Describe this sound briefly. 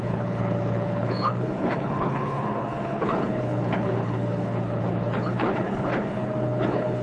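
JCB 3 backhoe loader's diesel engine running steadily while its rear digger arm digs, with a wavering whine above the engine note.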